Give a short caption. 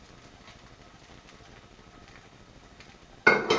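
Egg and buttered bread frying faintly in a cast-iron skillet.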